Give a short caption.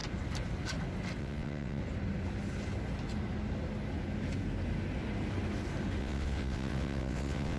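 Street traffic.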